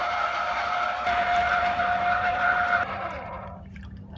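Mondial E-20 85 W electric citrus juicer motor running under load as a halved orange is pressed onto its spinning reamer, with a steady whine and the gritty rub of peel and pulp. About three seconds in it stops, the whine falling in pitch as the reamer spins down.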